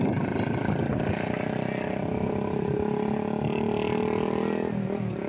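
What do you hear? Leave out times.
A vehicle engine running steadily under wind buffeting on the microphone.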